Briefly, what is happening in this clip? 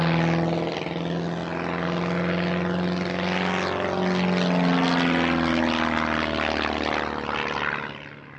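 Propeller plane engine drone, steady with its pitch wavering as it passes.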